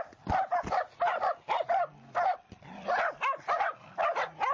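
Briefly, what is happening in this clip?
Shetland sheepdog barking excitedly.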